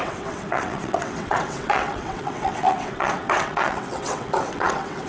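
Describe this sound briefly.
Chalk writing on a chalkboard: a quick, irregular run of scratching strokes and small taps as letters are written.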